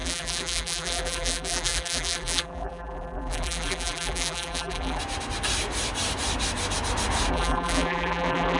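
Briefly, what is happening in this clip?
Sandpaper rubbed by hand over a wooden chair in quick, even back-and-forth strokes, pausing briefly a few times.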